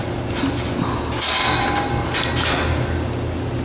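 Glass beads and a beading needle clicking and rustling as the beadwork is handled, with a louder cluster of small clinks about one and a half seconds in.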